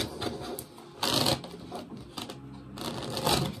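Tarot cards being handled and shuffled on a table, with two short rustles of the cards, about a second in and near the end.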